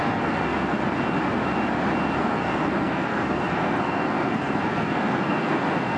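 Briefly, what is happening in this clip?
Steady airliner cabin noise at cruise altitude, the even drone of engines and airflow, with a faint high beep repeating at even spacing throughout.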